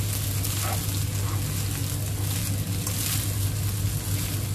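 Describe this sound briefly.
Fried rice with ham and mixed vegetables sizzling in a nonstick pan as it is stirred and turned with a plastic spatula, a steady hiss with fine crackle over a low hum.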